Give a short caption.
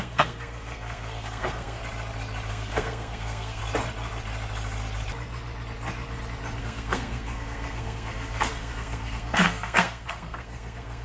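Case 580C backhoe's engine running steadily as the hoe works, with scattered knocks and clatter of rocks and dirt as the bucket digs and dumps.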